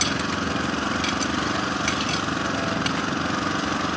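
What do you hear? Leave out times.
Small petrol engine running steadily.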